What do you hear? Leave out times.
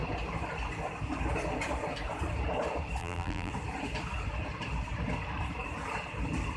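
Train running along the track, heard from the rear car: a steady rumble and rattle of wheels on rail, with a few brief louder clatters.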